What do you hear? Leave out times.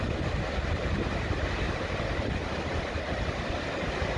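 Waterfall in flood: a loud, steady rush of falling water with a deep rumble underneath.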